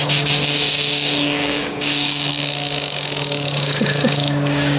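Garden ambience: a high, pulsing insect chorus over a steady low hum, with two short calls, rising and falling in pitch, about four seconds in.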